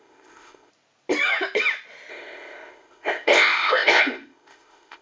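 A woman coughing harshly in two bouts about two seconds apart, the second longer.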